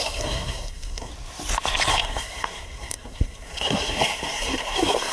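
A hooked musky thrashing and splashing at the water's surface beside a boat, with scattered sharp clicks and knocks.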